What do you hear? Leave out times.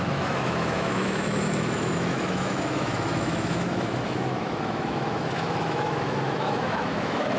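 Steady road traffic noise, with faint voices.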